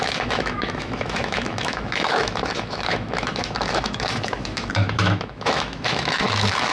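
Crinkling plastic snack packaging: a clear plastic bag of Sayang Mie noodle-snack packets being handled and rustled as one packet is pulled out.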